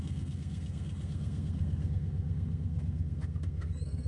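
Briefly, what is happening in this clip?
Car engine idling steadily.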